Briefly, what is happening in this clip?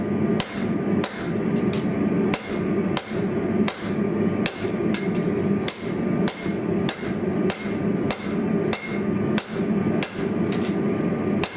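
Hand hammer striking a red-hot pattern-welded steel sword blade on an anvil.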